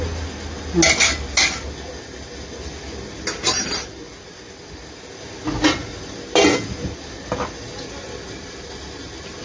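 About half a dozen sharp metal clinks and knocks, spread apart: a fork against a stainless steel couscoussier steamer basket and its steel lid. The vermicelli is being fluffed between steamings and the steamer is being covered.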